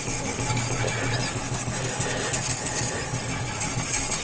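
Oil-impregnated Grinderman sharpening stone on a guided sharpener's rod, stroked back and forth along the edge of a hard REX 121 steel knife blade: continuous scraping of abrasive stone on steel, with a few slightly louder strokes.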